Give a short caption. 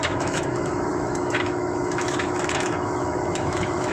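Rain hitting the windshield and roof of a moving car, heard from inside the cabin: irregular sharp drop impacts over a steady hum of engine and tyres on a wet road.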